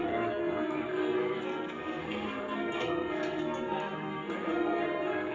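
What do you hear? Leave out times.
Bristol Cathedral's ring of eight church bells (21 cwt tenor, tuned to E-flat) being rung full circle in change ringing. The strikes follow one another steadily, each bell sounding in turn, the tones overlapping and ringing on.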